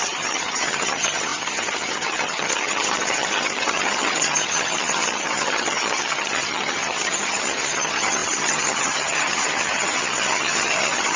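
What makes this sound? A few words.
rain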